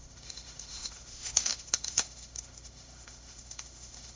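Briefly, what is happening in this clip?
Light scattered clicks and scrapes of a young dog's claws and a rubber garden hose dragging over concrete paving slabs.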